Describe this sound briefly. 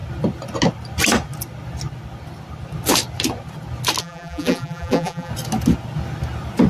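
Irregular clicks, taps and scrapes of a flat screwdriver prying at a flat-screen TV's metal panel frame to work loose a circuit-board strip, with a faint steady low hum underneath.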